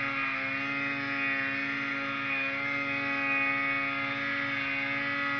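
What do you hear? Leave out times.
Polaris mountain snowmobile's two-stroke engine running at high revs under load in deep powder.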